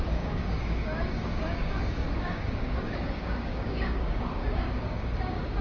Walking across the different streets, Traffic Sound, Market, Binaural recordings, ( Keep the volume slightly larger opening )Zoom H4n+ Soundman OKM II
Taipei City, Taiwan, 15 February, 14:13